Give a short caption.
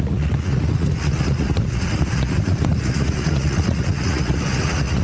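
Wind buffeting the microphone of a camera on a moving bicycle: a steady low rumble with a thin hiss above it.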